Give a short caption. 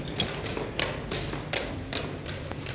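Blitz chess being played.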